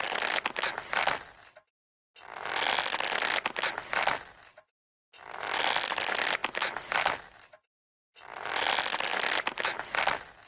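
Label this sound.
rope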